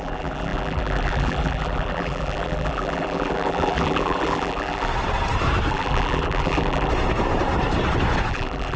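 Sur-Ron electric dirt bike climbing a steep, rocky hill under load: the electric motor's whine rises and falls in pitch with the throttle, over a continuous rattle and rumble of the bike on loose rock.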